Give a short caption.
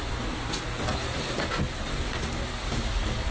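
Plastic bench scraper chopping through bread dough and knocking on a stainless-steel worktable, sharp knocks at irregular intervals, over a steady low hum.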